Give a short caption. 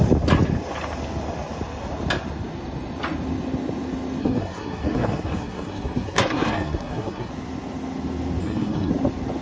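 2020 Bobcat E45 mini excavator's diesel engine running under working load as the machine slews and works its hydraulics, the engine note rising and falling. Several sharp clanks from the working equipment break in.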